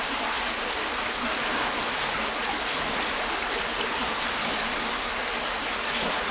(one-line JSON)
{"title": "Panke, Schönerlinder Weg, Karow, Berlin - Panke river sound a bridge", "date": "2019-02-02 14:50:00", "description": "Berlin Karow, Panke river, water flow at/under bridge\n(Sony PCM D50, DPA4060)", "latitude": "52.62", "longitude": "13.47", "altitude": "51", "timezone": "Europe/Berlin"}